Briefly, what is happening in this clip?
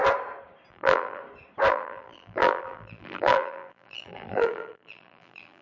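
German Shepherd barking at birds outside a window.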